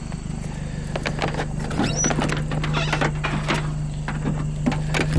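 Footsteps on asphalt and light knocks and clatter of things being handled, with a steady low hum that starts suddenly about one and a half seconds in.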